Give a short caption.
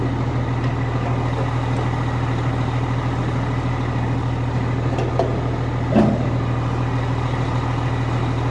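Diesel vehicle engines running steadily: first a tractor's engine heard from inside its cab.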